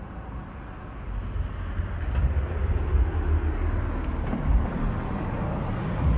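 Outdoor street noise: a steady rush with uneven low rumbling, growing louder about one and a half seconds in, then cut off abruptly near the end.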